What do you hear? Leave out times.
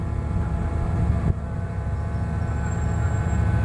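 Heavy diesel machinery engine running steadily, likely the crane of a hydraulic static pile driver lifting concrete piles.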